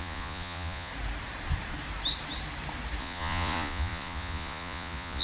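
Small bird chirping: short high notes in quick groups of three, about two seconds in and again near the end, over a low steady outdoor rumble.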